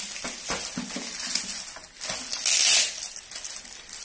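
Metallic foil gift wrap crinkling and rustling as it is handled and pulled open, with one louder crackling burst lasting under half a second about two and a half seconds in.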